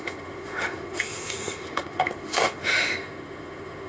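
Glued package being torn open by hand: crinkling and rustling of the packaging with scattered sharp snaps, the loudest about two and a half seconds in, as the glued seal is forced apart.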